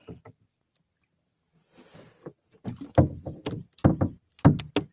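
Water splashing in a run of short, sharp splashes and knocks that begins about three seconds in, as a gill net and its catch are pulled up out of the water.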